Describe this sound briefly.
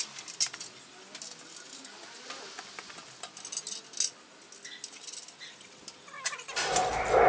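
Light, scattered metallic clicks and rattles.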